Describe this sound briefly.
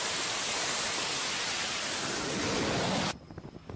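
F/A-18 Super Hornet's twin jet engines running.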